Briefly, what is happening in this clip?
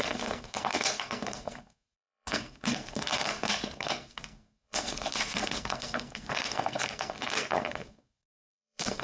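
A small paper book being handled.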